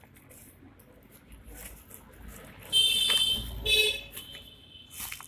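Thin plastic bag and a paper instruction sheet crinkling and rustling as they are handled, in short scattered crackles. Around the middle a loud high-pitched tone sounds twice in quick succession, then fades to a fainter steady tone.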